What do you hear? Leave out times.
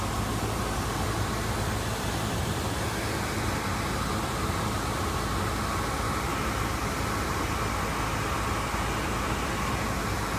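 Small aircraft's engine droning steadily, heard inside the cockpit.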